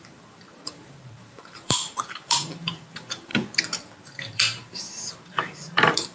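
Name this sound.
clicking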